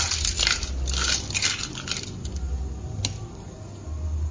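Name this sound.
sea snails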